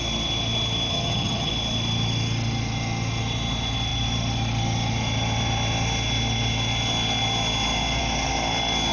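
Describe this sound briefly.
RC model helicopter hovering, its motor and rotors running steadily with a constant high whine over a lower hum.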